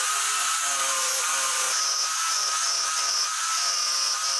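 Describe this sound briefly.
Jigsaw cutting a curve in a pine board, its motor pitch wavering.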